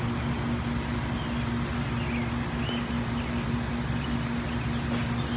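Outdoor ambience: a steady low hum throughout, with a few faint, short bird chirps.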